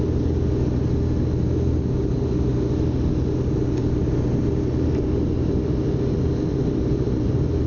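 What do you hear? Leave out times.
Light aircraft's engine running steadily in flight, a constant drone that holds one pitch, with a thin steady whine above it and wind noise over the microphone.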